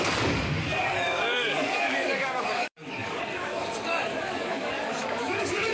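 One loud blast from a line of horsemen's muzzle-loading muskets (moukahla) fired together at the end of a tbourida charge, about a third of half a second in, with a short fading tail. Crowd chatter goes on around it.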